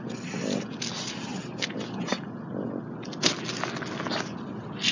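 Intermittent rustling and crackling, with a few short, sharp scratchy noises.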